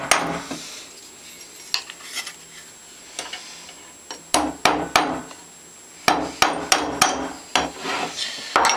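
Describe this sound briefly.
Small hammer tapping on a Stanley No. 113 compass plane in quick runs of light sharp taps.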